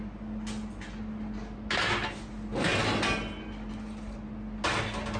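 Stainless steel lids of a double electric deep fryer being lifted off and set down: three metallic clanks with a short ring, the loudest about two seconds in, another about a second later, and a lighter one near the end.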